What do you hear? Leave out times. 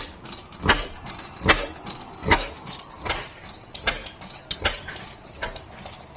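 Antique stationary gas engines running.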